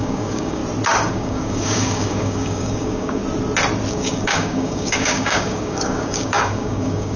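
Stainless steel mixing bowl clinking as a hand presses and shapes a chicken-chop mixture in it. There is one sharp clink about a second in, then a run of lighter taps between about three and a half and six and a half seconds in.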